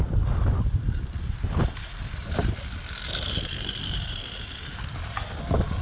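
Wind buffeting the microphone as a steady low rumble, with a few sharp knocks, the loudest near the end. A faint high tone sounds from about two and a half to four seconds in.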